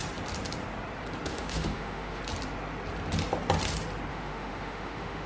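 Small magnetic balls clicking together in scattered light clicks as a magnetic-ball piece is pressed onto a magnetic-ball sculpture, with a short cluster of louder clicks a little past halfway. A low steady hum runs underneath.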